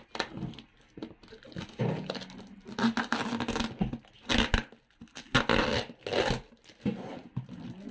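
Scissors cutting through packing tape on a cardboard box while plastic wrap crinkles and tears, in irregular bursts that are loudest around the middle.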